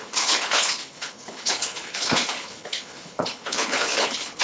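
Plastic fish bags, crumpled packing paper and the foil-lined insulated liner of a shipping box crinkling and rustling in irregular bursts as hands dig through them.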